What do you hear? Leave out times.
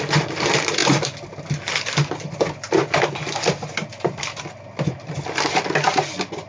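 Cardboard box being handled and opened and foil-wrapped trading card packs rustling and crinkling, a dense run of short clicks and rustles with a few quieter pauses.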